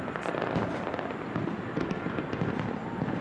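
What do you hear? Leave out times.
Aerial fireworks display: a continuous run of shell bursts, deep booms overlapping one another.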